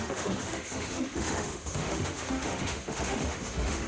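Footsteps of a few people walking through a narrow corridor: irregular dull thuds with a few sharper knocks, over clothing rustle and camera handling noise.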